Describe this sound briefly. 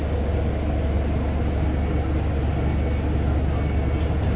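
Double-decker bus running slowly in traffic, heard from inside on the upper deck: a steady low drone from the drivetrain that holds level throughout.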